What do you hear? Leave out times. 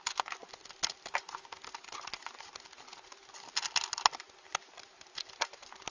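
Small tarot cards being dealt and laid out in rows on a table: irregular soft taps and clicks of card on card and tabletop, coming in clusters.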